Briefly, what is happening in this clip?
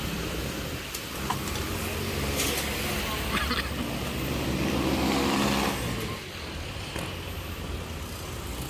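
Road traffic noise with a motor vehicle engine running, its pitch shifting as it speeds up and slows.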